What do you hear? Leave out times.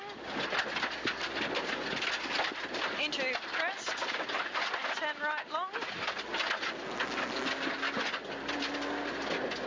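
Rally car engine heard from inside the cabin at full stage pace, its revs rising and dropping repeatedly with the gear changes, and gravel and stones rattling on the underbody.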